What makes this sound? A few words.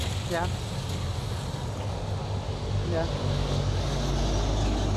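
road traffic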